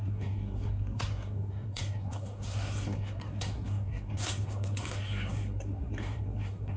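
Close-miked chewing of a mouthful of raw shrimp and fresh greens, with irregular crisp clicks and wet squishing mouth noises. A steady low hum runs underneath.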